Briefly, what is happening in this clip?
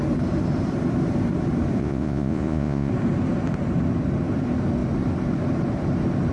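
Steady, even roar inside a jet airliner's cabin: engine noise and rushing air heard from a window seat over the wing, on final approach with the flaps extended.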